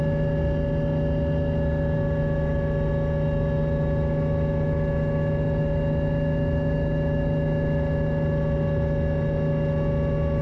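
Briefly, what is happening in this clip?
Hummingbird helicopter in cruise flight heard from inside the cabin: a steady drone of engine and main rotor, with several held tones that do not change in pitch or loudness.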